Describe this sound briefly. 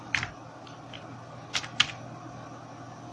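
Computer keyboard keystrokes.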